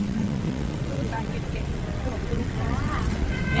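Road traffic on a city street: a steady low rumble of passing cars and motorbikes, with voices talking quietly over it that grow louder near the end.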